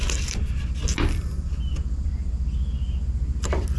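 Light handling clicks and one sharp tap about a second in, as a hand works over an old cracked fiberglass truck grill, over a steady low background hum.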